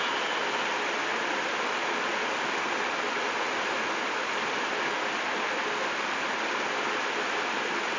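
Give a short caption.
Steady, even rushing of running water, as from a nearby stream, with no roaring from the stag.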